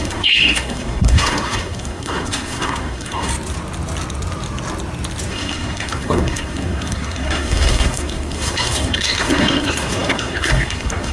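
Budgerigars: a brief flutter of wings as one flies at the start, one loud sharp chirp about half a second in, and a few softer chirps in the last few seconds.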